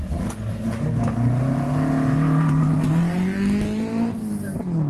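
Classic car engines running under acceleration as the cars drive off in a parade. The engine note climbs steadily, then drops sharply just after four seconds in, as at a gear change.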